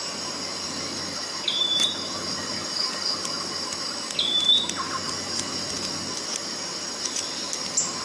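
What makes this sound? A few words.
bird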